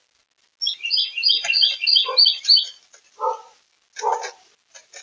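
A small songbird calling a quick run of about seven repeated high notes, followed by short scuffles and sharp taps as a chickadee arrives at the sunflower-seed feeder.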